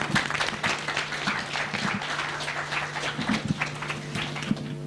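Audience applauding, many hands clapping densely and then thinning out near the end, over a steady low hum.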